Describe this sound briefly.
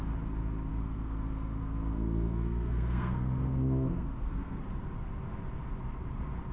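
BMW M3 F80's twin-turbo straight-six with M Performance exhaust, heard from inside the cabin, accelerating through the gears.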